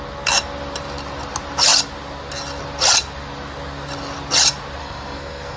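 Chainsaw file rasping across a chainsaw chain's cutter tooth in five short strokes, spaced unevenly about a second or so apart.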